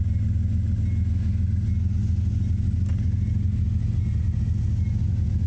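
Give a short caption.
Diesel freight locomotives working hard under heavy throttle while starting a train, a loud, steady deep rumble. A grade-crossing bell rings faintly in a steady rhythm.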